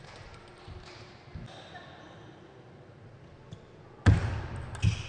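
Table tennis ball giving a few faint, sparse clicks, then a sudden loud knock about three and a half seconds in and a second sharp knock about a second later.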